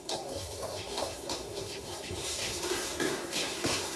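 A metal ladle clanking and scraping against a wok as fried rice is stir-fried: many irregular sharp strikes over a steady low kitchen hum.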